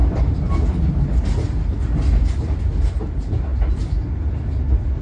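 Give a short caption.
Moving passenger train heard from inside the carriage: a steady low rumble with irregular clicks and knocks of the wheels over the track.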